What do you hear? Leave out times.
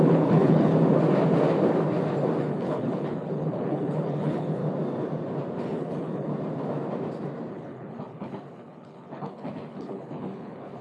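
Running noise of a JR West 227 series electric train heard from inside the passenger car: wheels rumbling on the rails with scattered clicks over rail joints.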